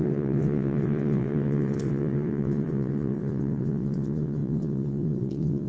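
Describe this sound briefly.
Blizzard wind blowing steadily with a deep rumble, swelling in two slow gusts, while a fireplace crackles with scattered small pops.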